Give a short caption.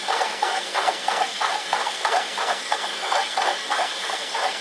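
Drill press driven by a washing-machine motor through a belt, boring a 16 mm twist drill through 10 mm steel plate: steady motor running with the grinding rasp of the bit cutting steel and chips breaking off.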